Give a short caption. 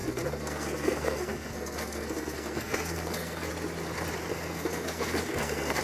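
Tractor engine running steadily while a land plane drags across a hard-packed gravel road, its cutting edges scraping and crunching the gravel, with scattered clicks of rock.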